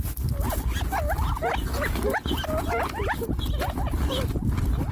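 A flock of Gambel's quail feeding, giving many short, soft calls that bend up and down and overlap one another, over a steady low rumble.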